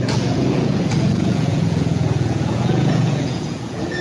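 Low rumble of a motor vehicle's engine, swelling about one and a half seconds in and again about three seconds in.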